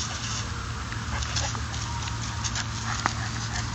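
A dog panting in quick, quiet breaths.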